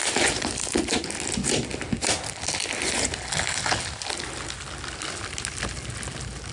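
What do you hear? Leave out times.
Hands squeezing and kneading fluffy pink slime with small foam beads, making sharp crackling pops and squelches.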